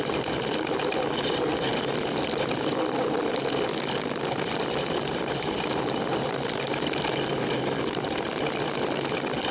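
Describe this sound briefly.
Mountain bike riding fast downhill on a wet dirt trail, heard from a camera mounted on the bike or rider: a steady rush of wind and tyre noise with frequent clicks and rattles over bumps.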